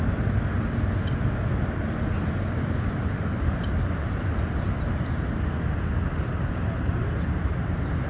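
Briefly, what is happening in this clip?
Steady low outdoor rumble.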